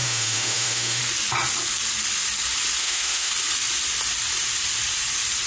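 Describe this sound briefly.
Ground beef and pork sizzling steadily as it browns in hot oil in an aluminium pot.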